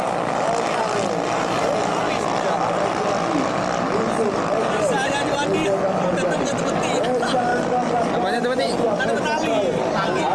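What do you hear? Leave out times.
Several small ketinting longtail boat engines of the 6–7 horsepower class racing at full throttle, blending into a loud, steady buzz whose pitch wavers up and down.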